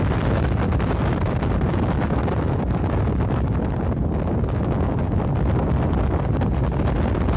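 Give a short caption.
Steady rush of wind on the microphone over the road noise of a car driving along.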